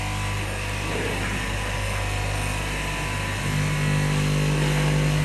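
Electric straight-knife cloth cutting machine's motor running with a steady hum. About three and a half seconds in, the hum shifts up in pitch and grows slightly louder.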